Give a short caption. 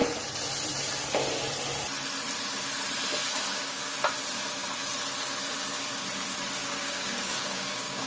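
Marinated fish pieces sizzling as they fry in masala in a non-stick pan, a steady sizzle. A few short clicks of a steel spoon against the pan and plate come through it as the pieces are lifted out.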